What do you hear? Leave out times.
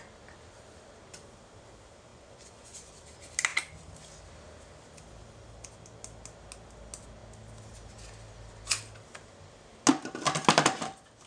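Food processor blending soaked cashews with liquid into a paste: a few short pulses.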